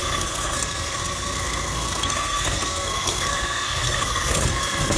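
Electric mixer motor running steadily, beating cream cheese and sugar in a bowl: an even motor hum over a low rumble.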